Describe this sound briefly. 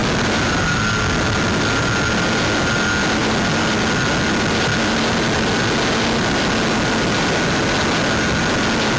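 Himax brushless outrunner motor and propeller of a Multiplex Space Scooter RC plane, heard from its onboard camera.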